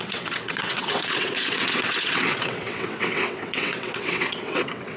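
Plastic bag inside a cookie box crinkling as a hand reaches in and takes out a thin gingersnap, with crisp clicks of the thin biscuits being bitten and chewed. The crinkling is densest in the first half and thins out later.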